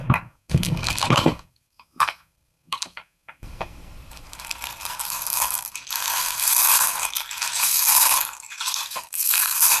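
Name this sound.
candy wrapper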